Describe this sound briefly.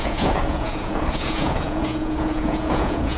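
Inside a diesel railcar under way: wheels clattering over rail joints over a steady rumble.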